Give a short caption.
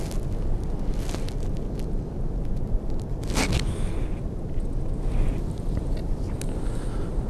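Camouflage clothing rustling and scraping against a clip-on microphone as the wearer turns in a tree stand: several brief rustles.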